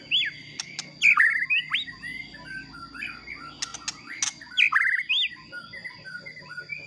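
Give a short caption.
White-rumped shama singing.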